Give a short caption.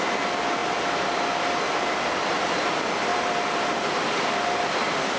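Loud, steady machinery noise of a tanker's engine room, a dense roar with a steady whine that fades in and out.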